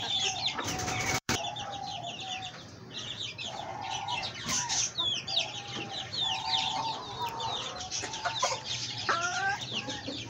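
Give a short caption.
Chickens clucking.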